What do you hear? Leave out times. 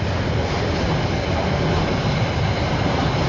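A KiwiRail diesel-electric locomotive running under power as its train passes.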